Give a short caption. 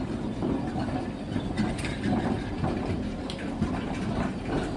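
H0m model tram running along hand-built metre-gauge track, its wheels clicking irregularly over the rails and points, over a steady background noise.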